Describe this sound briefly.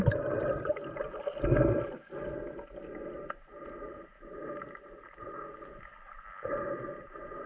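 Muffled underwater sound of a snorkeller diving down among seagrass.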